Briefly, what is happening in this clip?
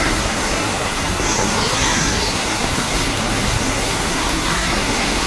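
Crow cawing.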